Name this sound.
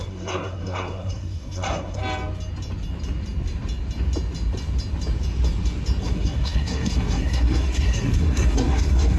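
freight train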